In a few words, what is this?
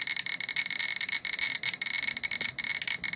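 Geiger counter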